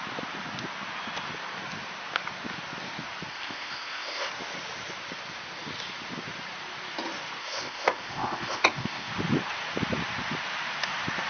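A little cooking oil heating in a large aluminium stockpot: a steady hiss with scattered faint ticks and crackles, growing slightly louder toward the end as the oil gets hot.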